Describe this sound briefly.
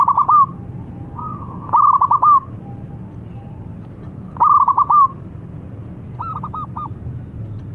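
Caged zebra dove (perkutut) singing: repeated phrases of rapid, staccato cooing notes.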